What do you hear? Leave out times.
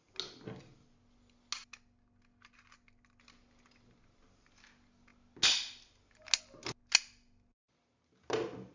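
Airsoft pistol being handled and fired: a string of sharp cracks with small mechanical clicks between them.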